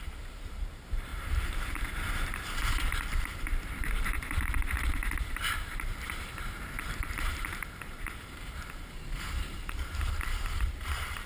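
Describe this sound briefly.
Skis sliding and carving down a groomed piste.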